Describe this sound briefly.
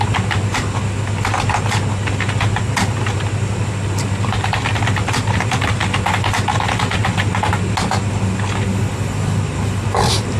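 Computer keyboard being typed on: irregular runs of sharp key clicks with short pauses between runs.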